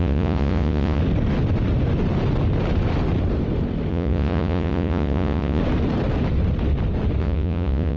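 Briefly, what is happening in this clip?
A vehicle being driven, its engine note drifting gently up and down with the throttle, under a loud, steady rumble of road and wind noise.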